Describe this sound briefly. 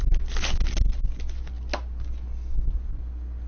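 Trading cards being handled and slid against one another.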